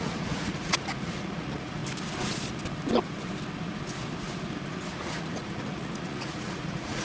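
Steady low mechanical hum with a few light, sharp clicks and taps of utensils and plastic bento boxes being handled while lunch boxes are packed, and a short squeak about three seconds in.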